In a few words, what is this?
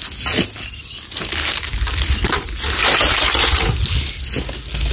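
plastic bag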